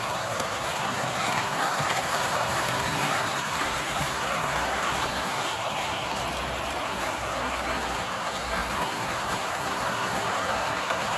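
Model trains running on three-rail O-gauge track: a steady rolling rush of metal wheels and electric motors.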